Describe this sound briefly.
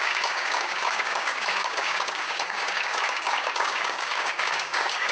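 Audience applauding steadily: dense, even clapping that carries on without a break.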